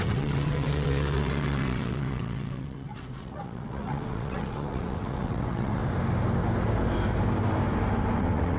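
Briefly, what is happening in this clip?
Road traffic.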